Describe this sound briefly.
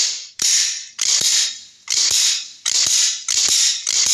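Steel slide of a Pakistani-made 30 bore seven-shot pistol being racked back and forth by hand.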